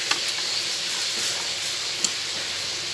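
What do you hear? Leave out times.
Steady low hiss of a quiet room, with about five faint, scattered clicks and small taps.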